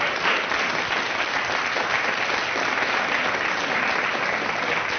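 Studio audience applauding, a steady, even clapping throughout.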